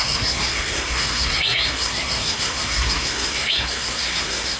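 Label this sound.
insects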